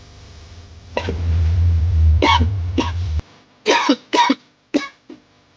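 A man coughing in a string of short, harsh coughs after a hit from a disposable vape. A low rumble runs under the first few coughs and cuts off suddenly partway through.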